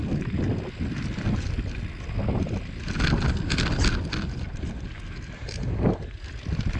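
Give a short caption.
Mountain bike riding over rough dirt and rock singletrack: wind buffeting the microphone, tyres rumbling on the dirt, and the bike rattling with sharp knocks as it hits rocks, the loudest several times through the ride.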